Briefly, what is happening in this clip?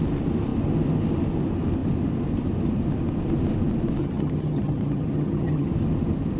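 Jet airliner's engines at takeoff thrust heard from inside the cabin: a steady low rumble through the takeoff roll and liftoff.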